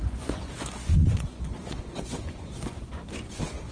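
Footsteps on grass, with one dull thump about a second in.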